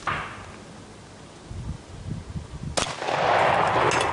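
A single 12-gauge shotgun shot about three seconds in, fired with a homemade load of a small plastic container filled with lead shot, followed by about a second of echo and a lighter click.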